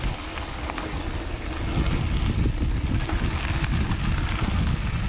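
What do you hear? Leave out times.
Wind rushing over the microphone as a mountain bike coasts fast downhill on a dirt trail, with the tyres rumbling and the bike rattling over bumps.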